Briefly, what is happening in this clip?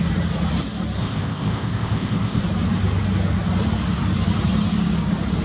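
Airbus A320-family airliner's jet engines running at idle while it taxis: a steady high-pitched whine over a low rumble.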